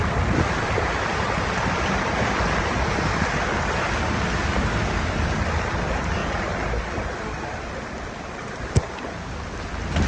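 Tropical storm wind gusting and buffeting the microphone, over a steady rush of choppy harbour water. There is a single sharp click about eight and a half seconds in.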